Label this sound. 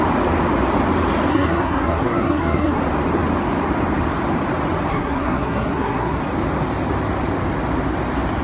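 engine noise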